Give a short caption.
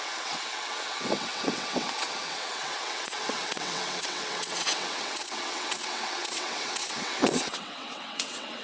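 Stick (arc) welding on square steel pipe: the arc burns with a steady hiss and sharp crackles. The pipes, so far only tacked in place, are being welded solid.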